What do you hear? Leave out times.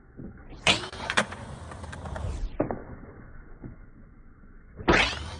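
Skateboard wheels rolling on concrete, with sharp cracks of the board.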